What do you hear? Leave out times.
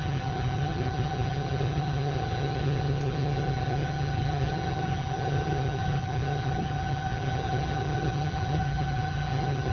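Refrigeration vacuum pump running steadily while it evacuates a mini-split line set, a constant low hum with a steady high whine over it.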